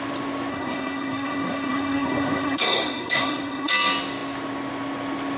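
Metal tongs knocking three times against the rim of an enamelled cast-iron pot, sharp clanks with a short ring, over a steady background hum.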